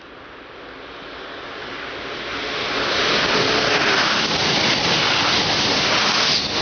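Double-deck TGV Duplex high-speed train passing at line speed: a rushing noise that builds as it approaches, is loudest as it goes by, and drops off sharply near the end as the last car passes.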